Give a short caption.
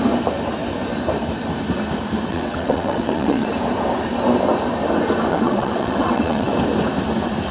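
Express passenger train passing at speed without stopping: the wheels of its long string of coaches clatter on the rails in a steady, continuous rumble.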